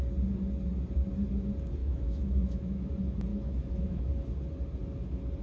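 Cabin noise of an Embraer E195 jet taxiing: a steady low rumble from the idling turbofans and rolling wheels, with a faint steady whine above it.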